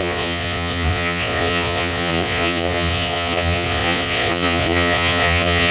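Food frying in hot oil in a pan on the stove, sizzling steadily with a few small pops.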